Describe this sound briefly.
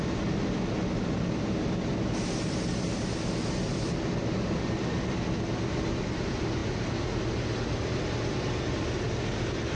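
Railway diesel locomotive engine running loud and steady.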